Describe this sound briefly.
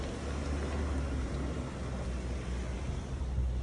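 Pickup truck on the move: a loud, steady low rumble of engine and road noise.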